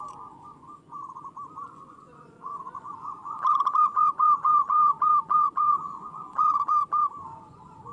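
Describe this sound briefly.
Local zebra dove (perkutut) cooing.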